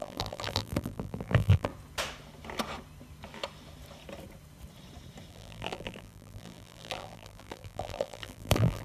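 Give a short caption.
Sewing machine with a walking foot being worked slowly.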